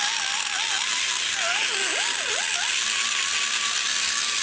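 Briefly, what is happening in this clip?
Die grinder with a burr spinning at a high steady whine over a hiss, cutting around the valve guide in the port of an aluminum LT-1 cylinder head to reshape the guide boss.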